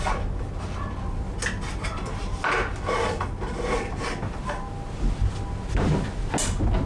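Plastic clothes hangers being hooked onto a wooden hanging rail: scattered light clacks and knocks of the hooks against the wood and each other, with clothes rustling in between.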